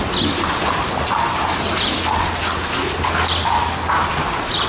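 Hoofbeats of a ridden horse trotting on the sand footing of a covered arena: a steady run of soft, even thuds.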